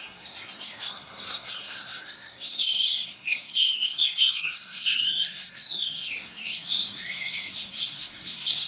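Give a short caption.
A caged songbird singing nonstop in a fast, busy stream of high chirps and twittering notes, with short gliding whistles mixed in.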